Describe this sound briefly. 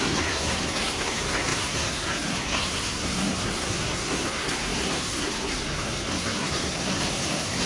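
Hot oil sizzling steadily with a dense fine crackle, as in frying.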